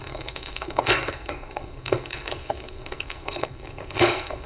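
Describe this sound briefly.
Clear plastic blister packaging being handled and pulled apart.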